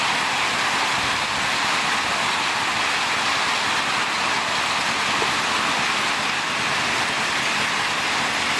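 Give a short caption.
Heavy rain pouring down on a flooded street: a steady, dense hiss.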